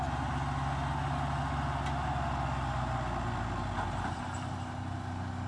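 Tractor's diesel engine running steadily while pulling a load of sugar cane; about four seconds in, the deepest part of its note drops away and the engine runs on at a lighter pitch.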